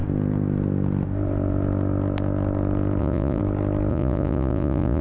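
Triumph Speed 400's single-cylinder engine running steadily while riding at road speed, with a brief change in engine note about a second in.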